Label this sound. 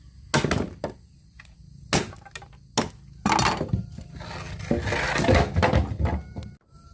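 impacts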